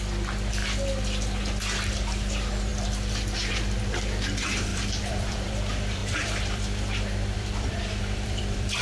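Scattered small splashes and plops of catfish rising at the water's surface to take sprinkled feed, a few at a time, with a cluster of them about eight and a half seconds in, over a steady low hum.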